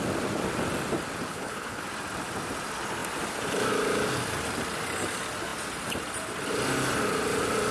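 Bajaj Pulsar RS200's single-cylinder engine under way, heard from a helmet camera, with wind rushing over the microphone; the engine note comes up louder twice, about four seconds in and again near seven seconds, as the bike pulls.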